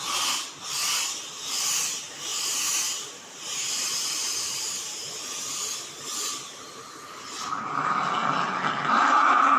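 Espresso machine steam wand hissing: four short bursts of steam, then a steady hiss. Near the end the wand is in a glass of water and the steam bubbles and rumbles through it, louder, as it heats the water.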